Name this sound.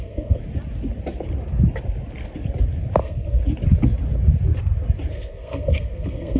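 footsteps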